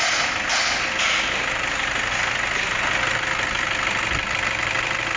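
Toyota Fortuner's 2KD 2.5-litre four-cylinder turbodiesel idling steadily, running again on a newly fitted timing belt, tensioner and idler bearing.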